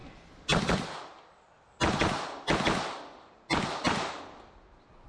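Ferfrans 9mm pistol-caliber carbine firing about five shots, spaced irregularly, each sharp crack trailing off in a long fading tail.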